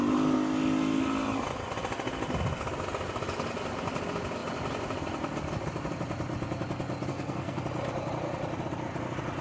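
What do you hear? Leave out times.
Honda NSR motorcycle's two-stroke engine running along at steady speed.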